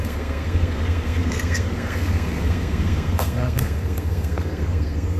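Outdoor ambience: a steady low rumble, with two sharp clicks a little past halfway.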